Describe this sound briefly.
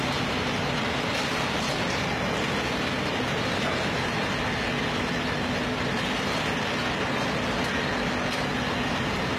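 Steel re-rolling mill running while red-hot rebar rods are rolled: a loud, steady machinery din with a constant hum and scattered clanks.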